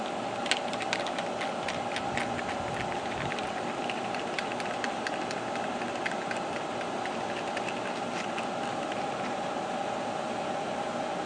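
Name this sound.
plastic parts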